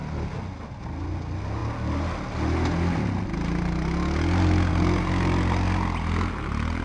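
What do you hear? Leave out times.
Quad bike (ATV) engine revving and labouring as it churns through deep mud.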